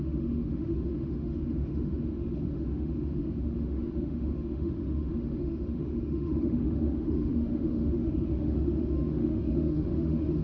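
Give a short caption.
Boeing 737-700 jet engine noise heard inside the passenger cabin.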